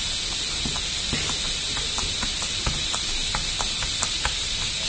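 Pen point tapping and pressing over a paper template onto craft foam, marking the lines in dots: a scatter of faint, irregular light ticks over a steady hiss.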